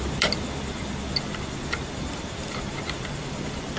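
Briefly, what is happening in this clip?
Sparse light metallic clicks and ticks of a hand tool against the horizontal IC and its aluminium heatsink on a TV circuit board, as the IC is fitted.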